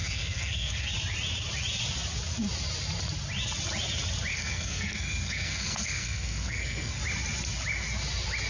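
A bird calling repeatedly: a few quick notes sliding down in pitch, then a run of short, evenly spaced notes at about two a second, over a steady low rumble.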